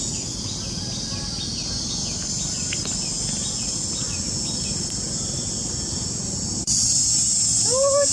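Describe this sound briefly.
Steady, high-pitched chorus of forest insects, cicadas or crickets, with a few sharp clicks.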